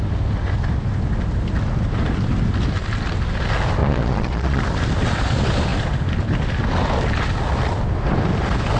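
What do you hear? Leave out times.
Wind buffeting the microphone of a fast downhill skier.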